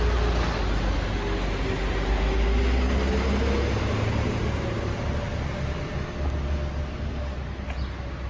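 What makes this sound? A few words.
vehicle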